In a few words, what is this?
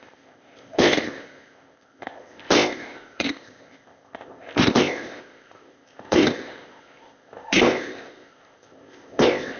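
fireworks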